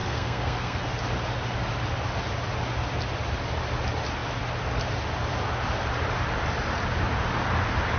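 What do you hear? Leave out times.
Shallow river flowing steadily past the bank, a broad even rush of water.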